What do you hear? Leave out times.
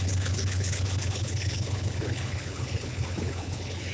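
Diesel locomotives of a freight train running past, a steady low engine drone that slowly fades as they move away, while empty flatcars roll by with faint clicks from the wheels on the rails. No horn sounds.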